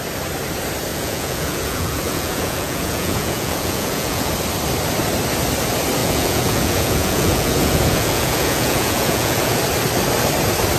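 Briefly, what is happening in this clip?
A small waterfall cascading over rocks and sandbags into a river pool: a steady rush of falling water that grows gradually louder as it is approached, ending right up close in the splash.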